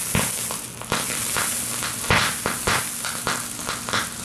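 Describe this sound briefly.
An antimony sulfide sandfire that is barely burning, with only a few faint crackles under a steady insect trill.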